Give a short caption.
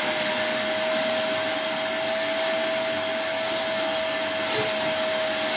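Barrel-type vacuum cleaner running steadily with a constant whine, as jackets are fed into the suction intake on its side.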